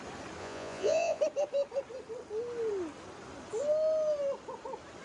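A baby's high voice over the steady rush of creek water: a quick run of about six short laugh-like sounds about a second in, a gliding note after them, then a longer rising-and-falling note with two short ones near the end.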